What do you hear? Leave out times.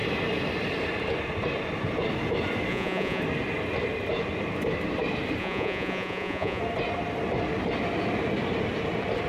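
A long freight train of wagons rolls past close by: a steady rumble of wheels, with the repeated clickety-clack of wheels over rail joints.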